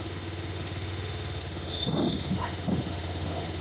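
Motorcycle engine running steadily while riding, a constant low hum heard from the seat. Short bursts of voices come a little past halfway and are the loudest moments.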